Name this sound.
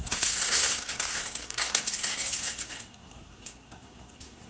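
frying oil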